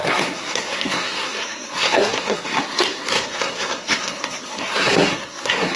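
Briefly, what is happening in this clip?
German shepherd tearing and rummaging in a cardboard box: irregular scraping, crinkling and ripping of cardboard, with the dog panting.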